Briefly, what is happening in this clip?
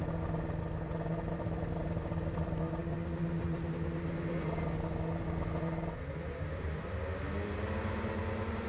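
Several two-stroke racing snowmobiles idling together on a start line, a loud steady engine drone.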